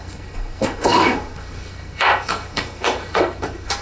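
A short rasping noise about a second in, then one loud knock followed by a quick run of sharp footfalls, about four a second, as a child runs across a hard floor.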